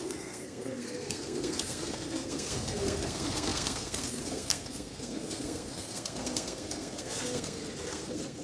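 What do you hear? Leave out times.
A large flock of domestic pigeons cooing together, many overlapping calls with no break, with occasional sharp clicks.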